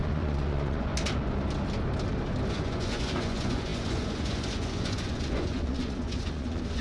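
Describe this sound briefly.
ARCA stock car's V8 engine heard from inside the cockpit, with a lot of rattling from the car.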